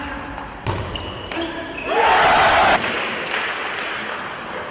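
Table tennis ball being struck and bouncing on the table in a rally, with one sharp crack about a second in. About two seconds in, a loud burst of noise lasts just under a second and cuts off abruptly.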